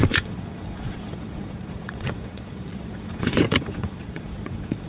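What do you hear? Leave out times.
Small plastic clicks and rattles from handling a gum-stick battery's grey plastic casing against a white plastic housing.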